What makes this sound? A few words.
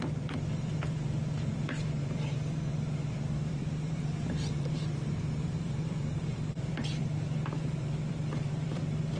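knife chopping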